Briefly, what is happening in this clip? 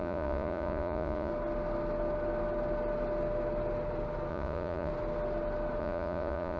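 Claas Jaguar 830 self-propelled forage harvester heard from inside its cab, engine and chopper running steadily under load while picking up a windrow of wilted grass, with a constant whine over the engine noise.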